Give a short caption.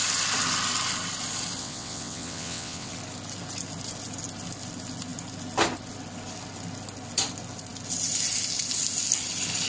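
Egg frying in a pan with a steady sizzle.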